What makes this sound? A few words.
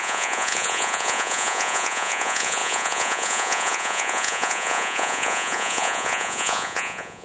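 applause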